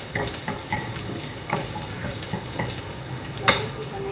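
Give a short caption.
Minced garlic sizzling in hot oil in a frying pan.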